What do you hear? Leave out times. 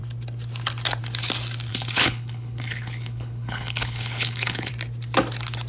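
Plastic blister packaging and foil Pokémon booster-pack wrappers crinkling and tearing as a blister pack is opened by hand.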